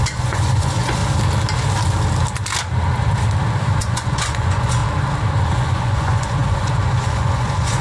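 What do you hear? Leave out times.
Chopped onions, potatoes and carrots sizzling as they fry in oil in a thick pot, stirred with a wooden spatula that gives scattered light scrapes and taps.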